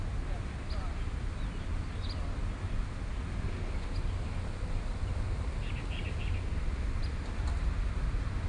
Lotus Pond, Kaohsiung - Standing beside the pool
Sound water-skiing facilities, Birdsong, The sound of water, Traffic Sound
Zuoying District, 新庄仔路2號, 15 May 2014, ~11:00